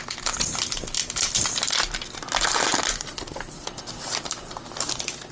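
A 2021 Topps Heritage baseball card pack's printed wrapper being crinkled and torn open by hand, with the loudest tear about three seconds in, then softer crinkling as the cards come out.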